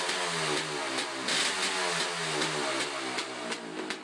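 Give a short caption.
1989 Kawasaki KX500's 500 cc two-stroke single-cylinder engine revved in repeated throttle blips, each falling back.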